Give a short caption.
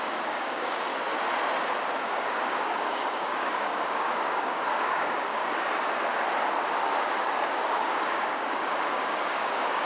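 Steady city street traffic noise.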